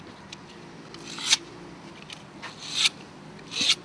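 Hand tool scraping paint off stone wall cladding: three strong strokes about a second apart, each building up and ending abruptly, with faint scratching between them.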